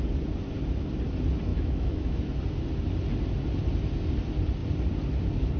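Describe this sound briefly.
Inside a motorhome cab driving on a wet highway: a steady low rumble of engine and tyre noise with a faint hum.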